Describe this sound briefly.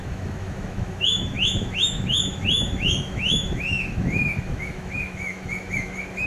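Indian ringneck parakeet chirping: three short notes.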